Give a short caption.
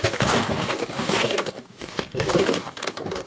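Hands rummaging through a box of plastic toys and empty plastic bottles: items clattering, scraping and crinkling against each other, with frequent sharp knocks.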